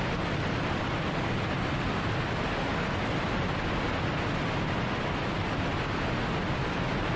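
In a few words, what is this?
running tap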